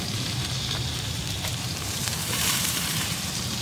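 Beef burger patties sizzling on a hot griddle plate as metal tongs lift them onto toasted buns, a steady hiss with a few light clicks.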